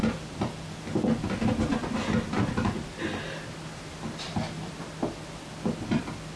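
Soft, irregular taps and scuffs as a small long-haired chihuahua shifts its paws on an inflated exercise ball and the ball is moved about, with one brief squeak about three seconds in.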